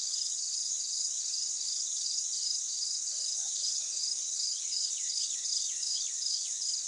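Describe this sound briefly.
A steady chorus of insects in a high, rapid, even pulse.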